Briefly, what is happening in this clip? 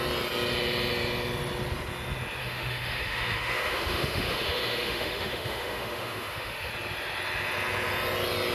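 DeWalt DWP849X rotary buffer running with a wool pad, cutting oxidized boat gelcoat with heavy-cut rubbing compound: a steady motor hum over the hiss of the pad on the hull.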